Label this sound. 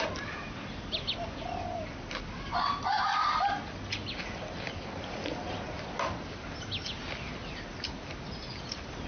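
chicken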